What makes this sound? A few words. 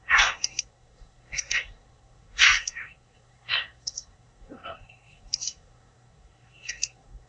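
computer mouse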